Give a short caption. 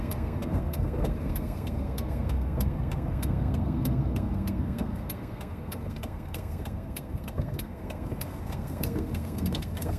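A moving car heard from inside the cabin: a steady low rumble of engine and tyres on the road.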